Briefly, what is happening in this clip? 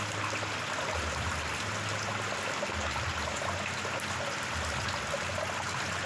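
Steady rain falling onto open water: an even hiss of countless drops, with scattered small patters of nearer drops hitting the surface.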